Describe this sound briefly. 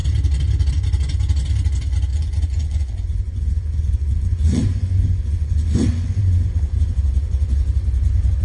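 1966 Chevrolet Bel Air wagon's big-block V8 being started.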